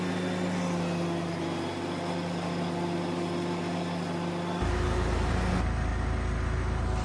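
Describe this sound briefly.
Scag zero-turn riding mower's engine running steadily while mowing, heard across several short clips joined by abrupt cuts.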